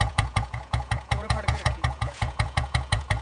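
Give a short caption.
Small motorcycle engine idling through a homemade add-on silencer, a steel pot strapped over the exhaust outlet, giving an even, fast thudding beat meant to imitate a Royal Enfield Bullet.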